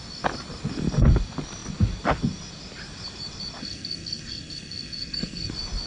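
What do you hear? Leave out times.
Rainforest insects trilling steadily, a high, even, pulsing drone.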